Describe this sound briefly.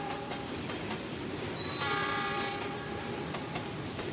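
Freight train of tank wagons rolling past with a steady rumble and clickety-clack of wheels on rail. Train horns sound over it.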